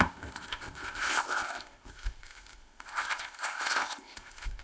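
Foil-wrapped trading-card packs crinkling and rustling as they are pulled out of an opened cardboard hobby box, with scattered short clicks of cardboard.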